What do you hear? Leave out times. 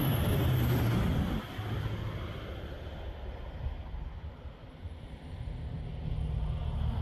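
Crop-dusting airplane flying low overhead: its engine grows loud.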